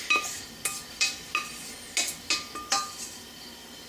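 A utensil scraping and knocking against a stainless steel saucepan as cooked chicken pieces are scooped out into a casserole dish. About seven sharp clinks with a short metallic ring come in the first three seconds, then it goes quieter.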